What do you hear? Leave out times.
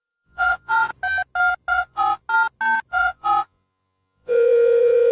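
Telephone keypad tones.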